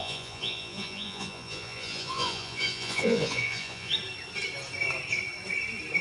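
Outdoor ambience: a steady high insect drone with repeated short bird chirps over it, and one brief lower sliding call about halfway through.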